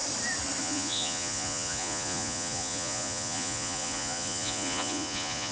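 Steady high-pitched chorus of insects in dry forest, with a few faint short chirps over it.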